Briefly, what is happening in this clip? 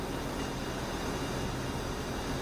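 Steady, loud ramp noise: a Kalmar TBL190 pushback tug idling with an Airbus A330's nose gear in its cradle, under a jet-like aircraft whine. A thin, fast-pulsing high tone runs through it.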